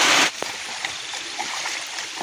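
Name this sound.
rain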